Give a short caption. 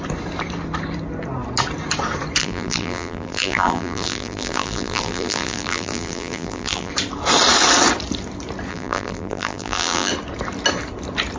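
A person slurping noodles and chewing.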